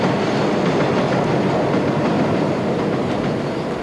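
A train passing close by, its wheels clattering over the rails; loudest at the start and slowly fading.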